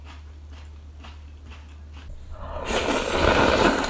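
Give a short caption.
Close-miked eating sounds of a person chewing and biting a mouthful of ramen noodles and sundae hotpot.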